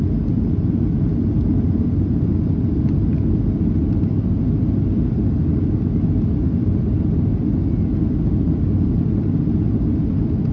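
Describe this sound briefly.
Cabin noise of a Boeing 737-700 in its initial climb after liftoff. Its CFM56-7B jet engines run at takeoff thrust, heard inside the cabin as a loud, steady low rumble.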